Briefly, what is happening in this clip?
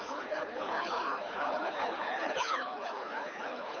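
Chatter of an audience: many voices talking over one another at once, with no single speaker standing out.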